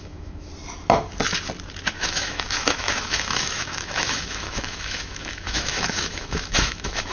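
Hands pressing dry panko breadcrumbs onto a raw minced-beef patty in a tray: a dense, dry crackling and rustling of crumbs. One sharp knock about half a second in.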